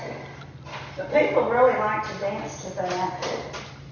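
Indistinct speech: a voice talking in short, low phrases that are too unclear to make out as words.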